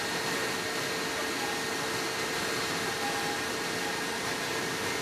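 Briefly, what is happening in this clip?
Sugar cane factory machinery running: a loud, even rushing noise with steady whining tones on top, which change a few times.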